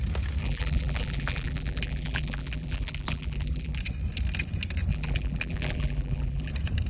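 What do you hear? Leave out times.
Wood fire with a cardboard cereal box burning in a fireplace: crackling with frequent sharp pops over a steady low rumble.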